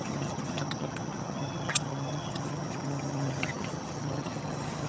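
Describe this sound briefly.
A steady, high insect drone with faint chirps now and then, broken by a few sharp clicks and knocks from a fire piston being struck and handled.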